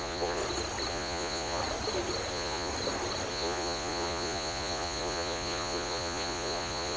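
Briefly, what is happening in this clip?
A night chorus of crickets, a steady high shimmering trill at two pitches, over the continuous rush of river water.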